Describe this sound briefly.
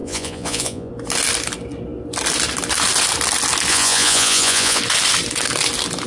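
Small plastic bags of square diamond-painting drills crinkling as they are handled and pulled apart. A few short crackles come first.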